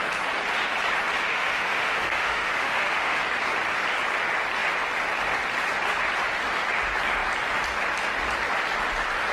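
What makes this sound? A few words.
applause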